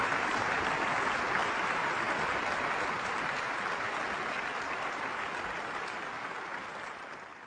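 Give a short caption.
A xiao, the Chinese end-blown bamboo flute, fades out on a last held note.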